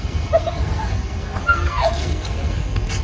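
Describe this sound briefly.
A few short, high-pitched animal calls over a steady low rumble.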